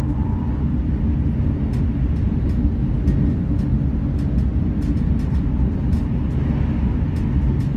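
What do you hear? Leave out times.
Steady rumble and rush inside a GWR Hitachi intercity train's passenger coach at high speed: wheels running on the rails and air noise. A faint whine comes and goes, with a few light clicks.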